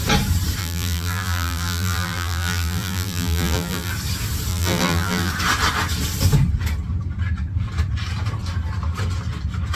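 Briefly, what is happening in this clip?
Hand-washing dishes under a running tap.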